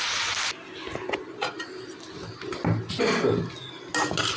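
A steady hiss cuts off under a second in. Then a steel spoon clinks, knocks and scrapes against a nonstick pan several times while cooked rice is mixed with tamarind paste for puliyogare.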